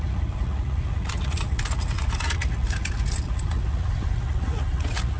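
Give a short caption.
Car engine idling, a steady low hum heard from inside the cabin.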